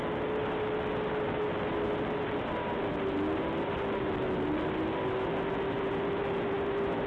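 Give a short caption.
Snowmobile engine running at trail speed, heard from on board the sled.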